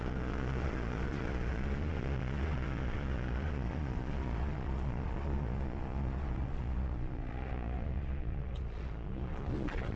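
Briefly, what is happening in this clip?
An MS Energy X10 electric scooter ridden over asphalt: steady wind rush on the microphone and tyre rumble, with the electric motor's whine rising and falling as speed changes. There are a few sharp knocks along the way.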